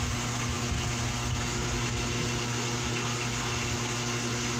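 Steady hiss with a low electrical hum under it, like a small fan or appliance running, with a soft low bump about one and a half seconds in.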